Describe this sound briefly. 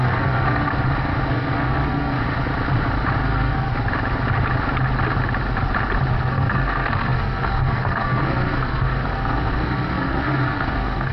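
A motor vehicle driving over a rough gravel track: a steady engine hum under road noise.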